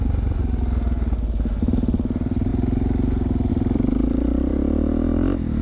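Supermoto motorcycle engine running under throttle while riding across grass. Its pitch dips briefly about one and a half seconds in, climbs steadily, then falls off suddenly near the end as the throttle is closed.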